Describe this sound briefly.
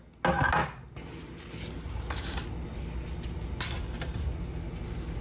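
Steel cleaver chopping cooked beef short rib on a wooden cutting board.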